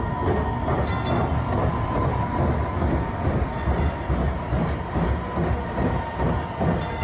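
DART light-rail train passing close by on street track: a loud, steady rumble of wheels on the rails, broken by a run of short clacks and knocks.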